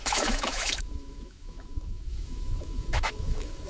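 A smallmouth bass let go over the side of a kayak, splashing into the lake in one short burst about a second long. After it, a low wind rumble and a single click near the end.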